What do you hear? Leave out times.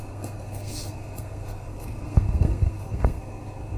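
Marinated paneer cubes being tossed in a dish to coat them with spices: a few soft thuds and light knocks.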